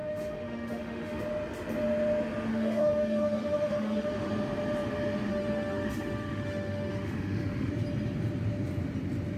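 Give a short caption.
Bombardier TRAXX F140 AC2 (class 185) electric locomotive approaching and passing with a freight train.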